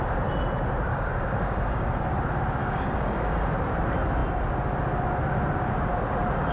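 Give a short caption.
Steady rumble of idling engines in a stopped traffic jam, with a few faint short horn beeps.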